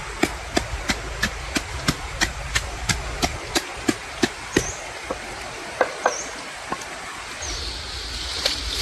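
A knife chopping food on a cutting board, about three steady strokes a second, stopping about four and a half seconds in. Two louder knocks follow about a second later, and a faint hiss rises near the end.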